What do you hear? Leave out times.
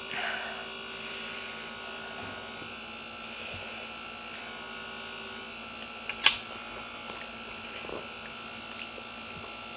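A person eating grilled fish and rice by hand.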